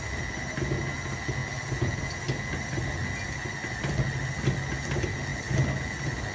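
KitchenAid Artisan stand mixer running with its flat beater through stiff cookie dough as chopped chocolate is poured in. There is a steady high motor whine, which steps up in pitch as the motor comes up to speed at the start, over the uneven churning of the dough in the steel bowl.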